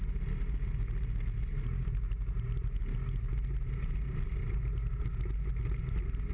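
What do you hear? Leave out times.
Small motorcycle engine running steadily while riding through city traffic, with a heavy, constant low rumble.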